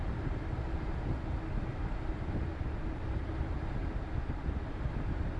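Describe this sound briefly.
Cessna Citation Bravo's twin Pratt & Whitney PW530A turbofans at taxi idle, a steady rumble and rush heard from the cockpit as the jet rolls along the taxiway.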